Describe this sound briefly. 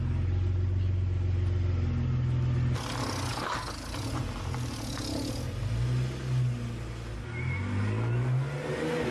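BMW E46 323ci's 2.5-litre straight-six engine driving on the road, its pitch rising and falling several times as it accelerates and slows.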